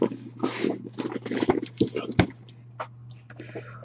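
A sealed cardboard card case being handled: scraping and rustling against the box with several short knocks, the sharpest about two and a half seconds in, over a steady low hum.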